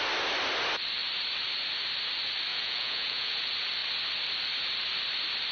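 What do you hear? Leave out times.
Loud, steady hiss of FM receiver noise from an RTL-SDR software radio tuned to an empty 2-metre channel, with no signal present.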